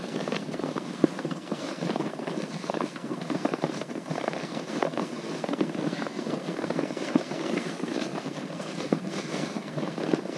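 Horse's hooves on a rocky dirt trail at a walk: irregular clopping, knocking and crunching of hooves on stone and gravel.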